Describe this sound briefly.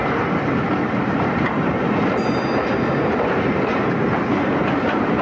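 Steam-hauled passenger train behind LNER K4 2-6-0 No. 3442 The Great Marquess rolling past, its coach wheels clattering over the rails.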